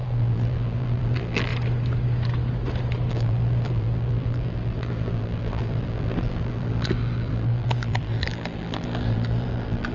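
A steady low hum, with scattered clicks and crunches of footsteps on loose rocks.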